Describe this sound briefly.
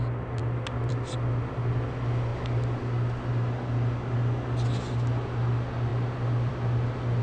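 NuTone ceiling bathroom exhaust fan running: a steady low motor hum under the rush of air through the grille, wavering slightly in a regular beat.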